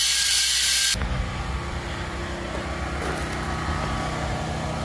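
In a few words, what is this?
vehicle engine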